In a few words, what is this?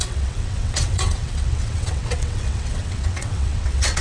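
folding stove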